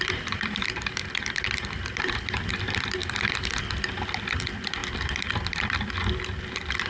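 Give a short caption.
Rain pattering close to the microphone: a dense, irregular run of sharp ticks, with a faint low rumble underneath.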